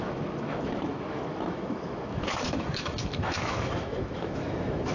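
Knocks, clatters and scrapes of storm debris, such as boards and sheet material, being handled and dropped. A few single knocks come first, then a denser run of clattering comes from about two and a half seconds in, over a steady outdoor background hiss.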